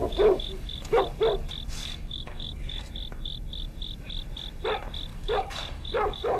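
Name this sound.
dog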